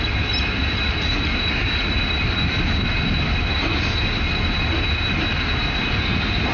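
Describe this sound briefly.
Passenger train rolling slowly past, with wheel rumble and occasional knocks at rail joints under a steady high whine.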